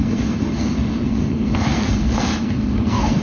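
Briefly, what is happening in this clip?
Soft intermittent rustling and scratching, a dozen or so brief hisses, over a steady low hum.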